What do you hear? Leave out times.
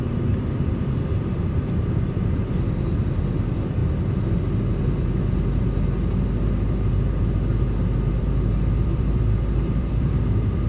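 Cabin noise inside a Sukhoi Superjet 100 airliner on approach: its SaM146 turbofans and the airflow make a steady low rumble with a hum.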